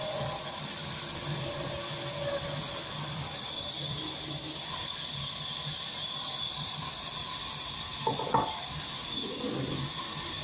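Sawmill band saw running and cutting through a block of timber: a steady hissing noise, with a couple of sharp knocks about eight and a half seconds in.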